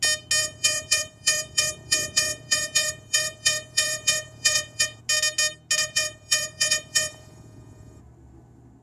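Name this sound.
metal detector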